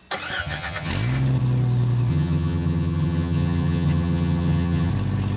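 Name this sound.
car engine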